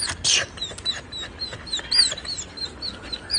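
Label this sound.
dog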